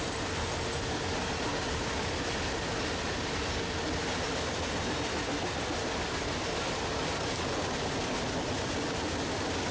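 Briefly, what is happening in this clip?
Norfolk Southern freight train of loaded coal hopper cars rolling past close by: a loud, steady rumble of car wheels on the rails.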